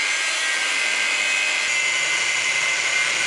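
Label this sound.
angle grinder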